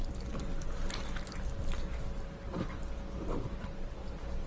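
Sauce-dressed glass noodles, vegetables and shrimp being tossed and mixed by a gloved hand on a plate: soft, irregular wet squishes.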